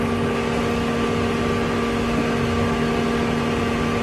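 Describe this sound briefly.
Steady electrical hum from a running appliance, a few constant tones over a faint hiss, unchanging throughout.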